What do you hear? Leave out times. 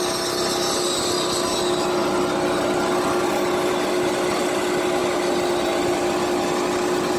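Diesel engine of a walk-behind concrete floor saw starting.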